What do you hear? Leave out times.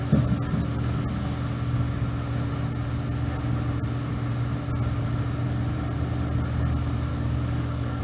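A steady low mechanical hum, even in level throughout.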